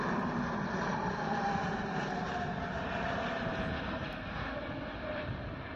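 Boeing C-17 Globemaster III's four turbofan engines as the jet passes overhead and flies away: a steady jet rush with a whine that falls in pitch and slowly fades.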